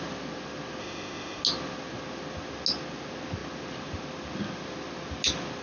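Three short, sharp clicks, a second or more apart, from a Leatherman Super Tool 300 multitool being handled.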